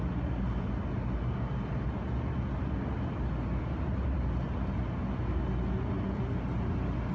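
Steady low rumble with a faint hiss: the background noise of the hall, with no distinct events.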